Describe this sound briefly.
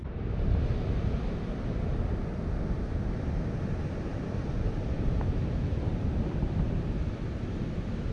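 Surf washing onto a sandy beach, with wind rumbling on the microphone.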